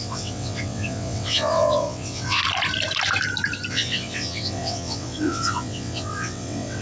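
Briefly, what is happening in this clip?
Water dripping and splashing in irregular small bursts as a crowd of small koi flap in shallow water and are handled by hand. A few faint high chirps come and go.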